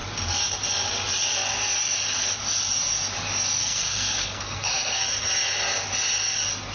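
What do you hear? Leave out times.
Wood lathe running with a steady hum while the spinning wooden spindle is worked by hand, giving a loud rasping hiss in about four passes with short breaks.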